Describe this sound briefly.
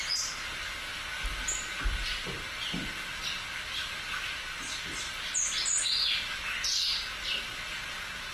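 Small birds chirping on and off in quick clusters of short, high chirps, with a few soft low thumps in between.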